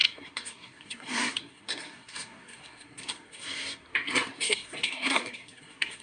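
A person eating by hand from a steel plate: scattered chewing and mouth sounds, fingers working through the food, and small clicks and scrapes against the plate.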